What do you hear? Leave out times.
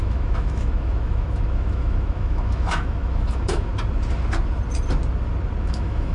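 Diesel semi-truck engine idling, a steady low rumble, with scattered light clicks and taps over it.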